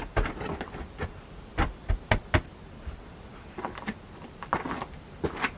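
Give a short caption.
Wooden oven door being handled at the mouth of a brick oven: a series of sharp wooden knocks and clunks.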